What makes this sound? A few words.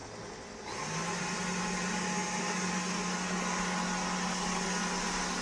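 robot vacuum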